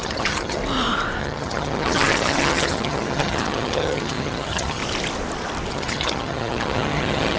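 Sea surf rushing and sloshing close around a person standing chest-deep among breaking waves, a steady roar of water mixed with wind on the microphone.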